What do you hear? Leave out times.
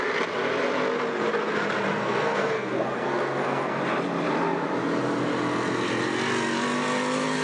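Dirt modified race car engine revving on a dirt oval, its pitch rising and falling over and over as it laps.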